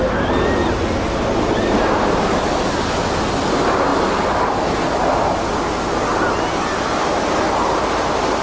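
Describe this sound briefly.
Jet engines of a military jet formation flying overhead: a steady rushing noise that slowly sweeps up and down in pitch.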